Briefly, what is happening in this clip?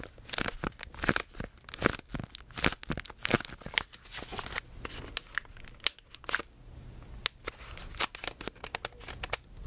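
Plastic Nanaco pudding cups and their clear plastic tray handled close to the microphone: a busy run of sharp plastic clicks and crinkles.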